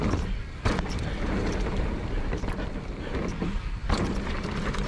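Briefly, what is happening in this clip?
Mountain bike rolling downhill on a dirt trail: tyres rumbling over the ground and the bike rattling over bumps, with wind buffeting the camera microphone and several sharp knocks from hard hits.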